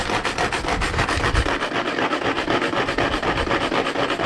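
Pull-cord manual garlic chopper being pulled over and over, its blades spinning with a fast, even rasping rattle as they churn fish broth and mash into a liquid.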